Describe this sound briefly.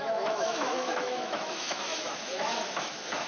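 Food sizzling and hissing in a wok stir-fried over an open flame.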